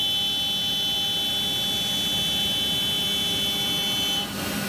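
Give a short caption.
CNC router spindle running at speed, its bit cutting a curved groove through sheet board: a steady high-pitched whine over the noise of the cut.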